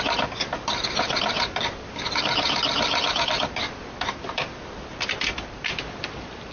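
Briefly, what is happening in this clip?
Wire whisk beating batter in a bowl, its wires clicking and rattling rapidly against the sides.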